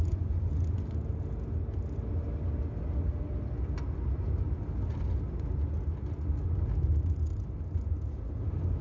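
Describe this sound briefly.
Steady low rumble of a car's engine and tyres heard from inside the cabin while driving, with faint drifting pitched tones and scattered light clicks.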